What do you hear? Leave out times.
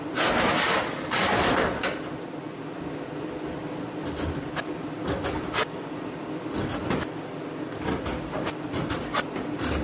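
Steel plates being slid, stacked and set down on a steel welding table.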